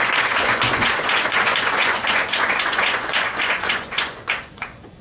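Audience applauding, many hands clapping at once, dying away about four and a half seconds in.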